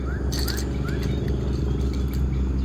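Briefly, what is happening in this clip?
A steady low motor drone, as from an engine running some way off.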